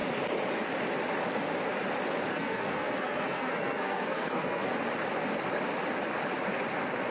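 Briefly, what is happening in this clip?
Shallow, rocky mountain stream flowing steadily over stones, close by and continuous.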